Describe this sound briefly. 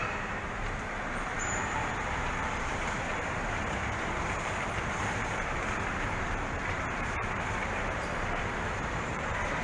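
Steady running noise of a moving escalator mixed with the general background noise of a shopping mall, with faint distant voices.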